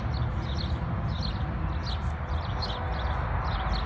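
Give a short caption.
A dense chorus of small animals chirping.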